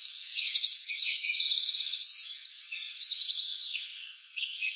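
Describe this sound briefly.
A chorus of small birds chirping and trilling without a break, many overlapping short calls with fast rattling trills now and then.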